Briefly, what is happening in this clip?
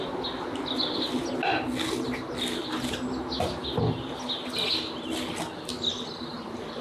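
Forks clicking and scraping on clay plates as two people eat.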